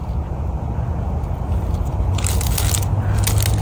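Dry leaves and gravel crackling underfoot, a few short crunches about two and a half and three and a half seconds in, over a steady low rumble.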